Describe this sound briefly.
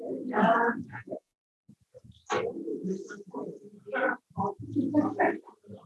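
Indistinct conversation among people in a room: short spoken phrases with brief pauses between them, too unclear to make out words.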